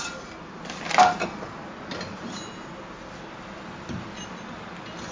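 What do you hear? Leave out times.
Stainless steel bowls clattering and clinking as they are handled and set down on the counter.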